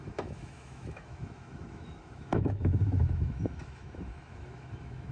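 McNeilus rear-loader garbage truck running steadily while a plastic trash cart is emptied by hand into its hopper, with light knocks of the cart. About two seconds in comes a loud bang as the cart strikes the hopper, followed by a low rumble for about a second.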